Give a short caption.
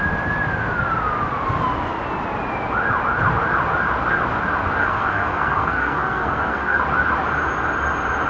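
Emergency vehicle siren: one slow wail rising and falling.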